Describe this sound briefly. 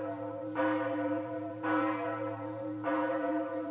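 The Lullusglocke, an eleventh-century church bell, swinging and ringing alone.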